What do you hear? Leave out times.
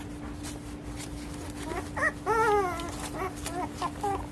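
Young puppies, 3.5 weeks old, whining as they play.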